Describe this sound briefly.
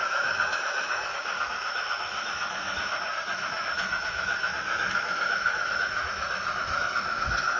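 Steam-locomotive sound from a Soundtraxx Tsunami sound decoder in an HO-scale brass Norfolk and Western 4-8-2 model, played through its small speaker: a steady hiss with a held tone in it, with no clear chuffing beat.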